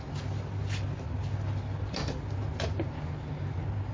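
Gloved hands squeezing and moving a wet raw lung in a stainless steel sink, with a few sharp knocks and clicks against the sink, the loudest about two seconds in, over a steady low hum.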